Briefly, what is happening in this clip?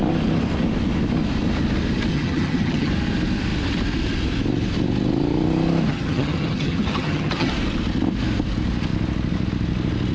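KTM 790 Adventure R's 799 cc parallel-twin engine, breathing through an Arrow titanium slip-on and de-cat mid-pipe, running under load on a dirt trail, its note rising and falling several times as the throttle is opened and rolled off. A steady rush of wind and riding noise sits underneath.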